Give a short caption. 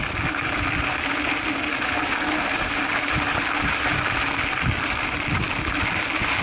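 Mountain bike rolling downhill on a gravel trail: a steady rush of tyre noise on loose gravel and rattle of the bike, with uneven low bursts of wind buffeting the microphone.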